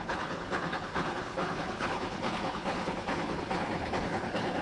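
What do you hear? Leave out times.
Steam-hauled train approaching, its running noise and wheel clatter growing steadily louder.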